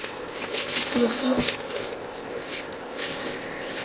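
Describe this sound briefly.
A honeybee colony buzzing steadily around open comb in a hive box, a low, even hum.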